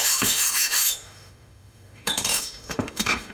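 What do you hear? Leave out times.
Large kitchen knife drawn along a honing steel.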